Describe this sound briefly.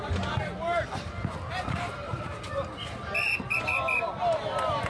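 A basketball bouncing on an asphalt court, scattered knocks under the chatter and shouts of a crowd of onlookers and players.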